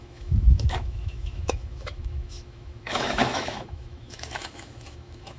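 Hands handling a potted plant on a table: scattered light clicks and taps, a low thump about half a second in, and a brief rustle about halfway through.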